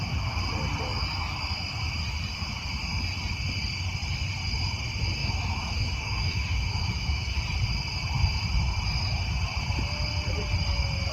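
Steady chorus of crickets and other night insects: a continuous high-pitched drone of several layered tones, with a low rumble underneath.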